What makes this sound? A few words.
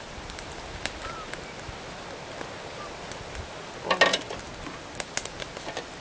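pouring water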